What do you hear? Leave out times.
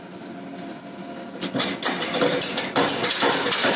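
Power hammer forging a glowing Damascus steel billet.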